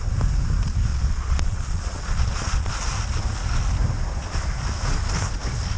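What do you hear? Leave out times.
Wind buffeting the microphone of a camera carried on a fast cross-country ski run, with the hiss of skis gliding in a groomed snow track.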